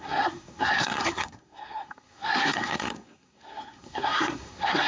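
RC rock crawler's electric motor and gearbox whining in short stop-start bursts of throttle, about half a second each, with sharp clacks as the tyres and chassis bang on the wooden rungs while it climbs.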